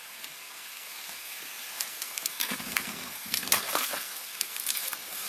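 Hooked carp thrashing at the surface beside the boat. A burst of irregular, splashy water slaps starts about two seconds in, is loudest in the middle and dies away near the end, over a steady hiss.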